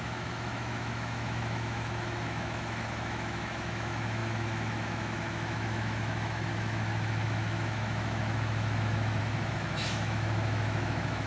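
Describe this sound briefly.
Heavy trailer truck's diesel engine running steadily at a low pitch while climbing a steep hill, growing gradually louder.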